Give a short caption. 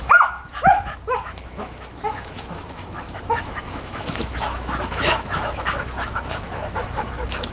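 Several dogs playing together, giving short barks and yips in scattered clusters.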